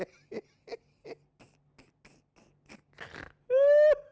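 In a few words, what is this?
pig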